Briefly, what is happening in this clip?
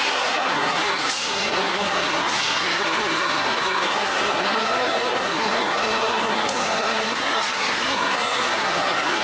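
Automatic woven-bag powder packaging machine running: a loud, steady mechanical clatter and rush of machinery noise, dipping briefly a few times.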